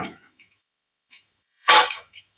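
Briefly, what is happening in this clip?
Small plastic model-kit parts clicking and rattling against each other as they are handled and fitted together by hand, in a few short bursts.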